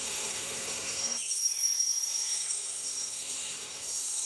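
Table saw running, its blade cutting a tooth notch into a wooden gear blank that is pushed down into the spinning blade. About one and a half seconds in, the low hum drops away abruptly, leaving a steady high whine, with a brighter hiss near the end.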